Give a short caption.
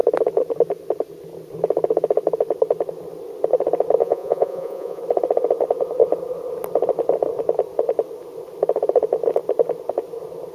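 Underwater audio from a camera submerged in a trout river.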